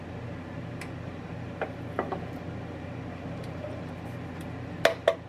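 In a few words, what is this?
can tapping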